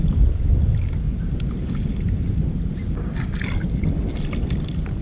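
Hooked fish splashing at the water's surface beside a kayak, a cluster of short splashes and clicks in the second half, over a steady low wind rumble on the microphone.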